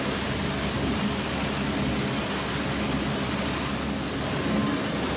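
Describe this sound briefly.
Steady machinery noise of a running plastic film recycling and extrusion line, with electric motors and conveying equipment humming under a broad rushing noise.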